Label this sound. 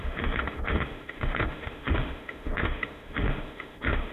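hand tool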